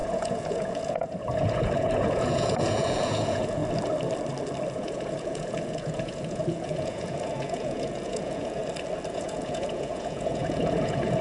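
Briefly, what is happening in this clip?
Scuba diver's regulator breathing heard underwater.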